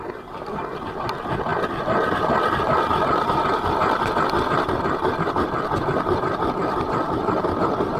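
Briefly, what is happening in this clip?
Ice auger drilling a hole through river ice.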